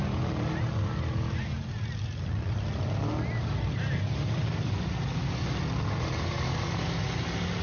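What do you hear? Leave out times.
Engines of several demolition derby cars running together, a loud, steady low rumble.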